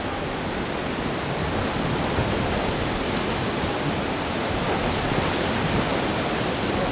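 Whitewater rapids rushing loudly around a paddle raft: a steady, even wash of churning river water that grows slightly louder.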